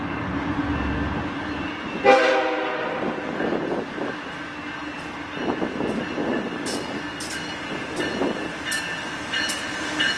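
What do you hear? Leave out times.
BNSF freight train's diesel locomotive horn sounding as the train approaches.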